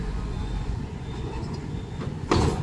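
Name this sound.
excavator engine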